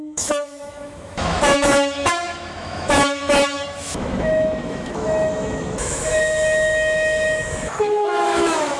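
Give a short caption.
Horns of several British trains, among them a Freightliner Class 66 diesel locomotive, sounding many two- and multi-tone blasts: mostly short toots switching between pitches, some longer held notes.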